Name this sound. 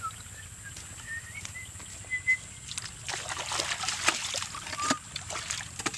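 water splashing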